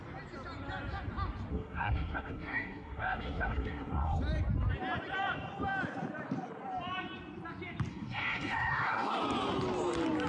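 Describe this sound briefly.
Football players and spectators shouting on the pitch.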